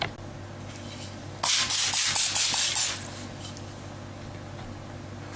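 Aerosol cooking spray hissing onto a foil-lined baking pan in one burst of about a second and a half, a little under one and a half seconds in.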